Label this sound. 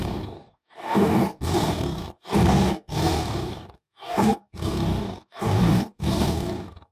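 tiger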